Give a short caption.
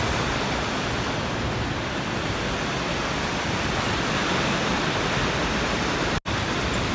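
Steady rushing wind noise on the microphone.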